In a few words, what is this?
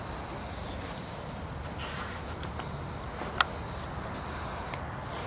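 cricket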